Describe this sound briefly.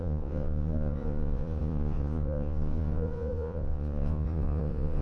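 Tram running over rail track through a junction.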